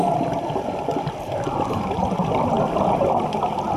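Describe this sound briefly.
Underwater sound through a camera's waterproof housing: a muffled, crackling rush of water and bubbling that swells and fades.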